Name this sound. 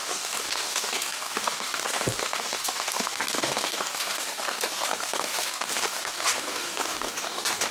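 rain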